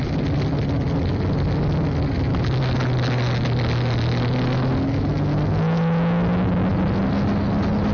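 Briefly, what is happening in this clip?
Snowmobile engine running under way.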